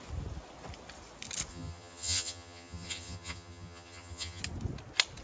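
Rustling of a nylon carry bag and scattered clicks of a folding tripod stand's rods as its legs are pulled out and unfolded, with two sharp snaps near the end, the last one loudest.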